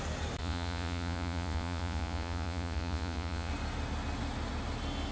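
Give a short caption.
A heavy vehicle engine running steadily under indistinct voices.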